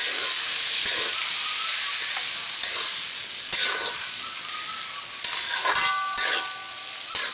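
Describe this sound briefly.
Food frying in a metal karahi: hot oil sizzling.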